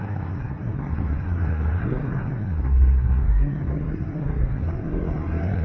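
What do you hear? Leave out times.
Street traffic on a wet road, with a steady hum from motorized tricycles and cars.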